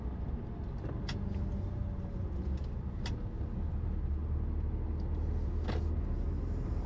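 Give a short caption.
Articulated lorry's diesel engine and road noise heard inside the cab while driving in traffic: a steady low rumble.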